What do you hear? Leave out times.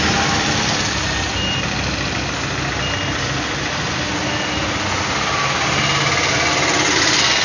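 Steady engine and street noise.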